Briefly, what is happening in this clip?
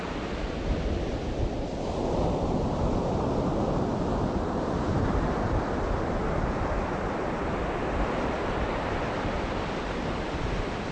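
Ocean surf breaking and washing up a sandy beach, a loud continuous rush that swells and eases, with wind buffeting the microphone.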